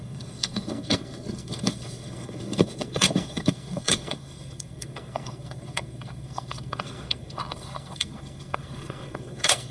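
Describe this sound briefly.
Tractor air filter elements being handled and fitted into the plastic air box: scattered clicks, rattles and scrapes, with a few sharper knocks.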